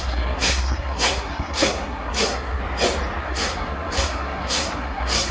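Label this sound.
breathing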